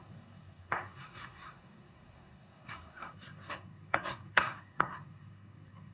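Kitchen knife trimming fat from a raw chicken breast on a plastic chopping board: scattered short taps and scrapes of the blade on the board, the loudest a little under four and a half seconds in, with a faint steady low hum underneath.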